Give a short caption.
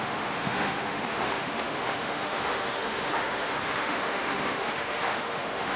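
Small brook running over stones between snowy banks: a steady rushing of water.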